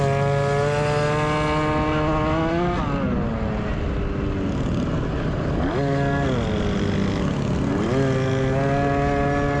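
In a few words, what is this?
dirt bike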